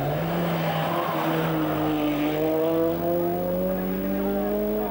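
Race car engine pulling hard up a hillclimb: a single engine note that sags slightly, then climbs steadily in pitch as the car accelerates.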